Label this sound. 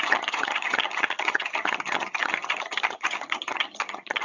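applause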